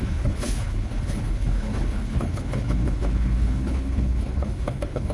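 Steel cleaver chopping a cucumber on a wooden chopping block: scattered knocks, then a quick, regular run of chops in the second half. Under it runs a steady low rumble of road traffic, swelling loudest around the middle as a vehicle passes.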